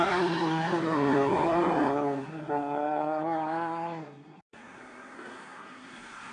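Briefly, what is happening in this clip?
Street cars running hard on a kart track: engines revving high as they pass.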